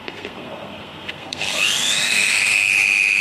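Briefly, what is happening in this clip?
Handheld rotary tool with a small cutting disc: a few light clicks as the bit is handled in the collet.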